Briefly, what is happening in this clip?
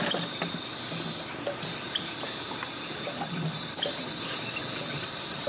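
Steady high-pitched chorus of insects at dusk, with scattered drips and a few small splashes of water.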